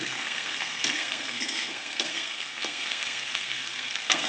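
Chopped okra frying in hot oil in a kadhai, a steady sizzle as it is stirred. Now and then a click of the stirring utensil on the pan, with a sharp knock near the end.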